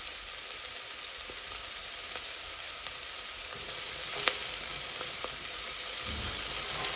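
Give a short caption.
Diced red onion sizzling in hot oil in a nonstick pot.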